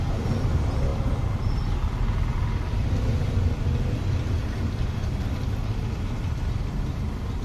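Batter-coated pav deep-frying in a wide kadhai of hot oil: a steady sizzle, over a constant low rumble.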